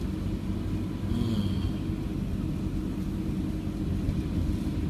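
Renault Master van driving at low speed in town, its engine and road noise heard as a steady low hum inside the cab.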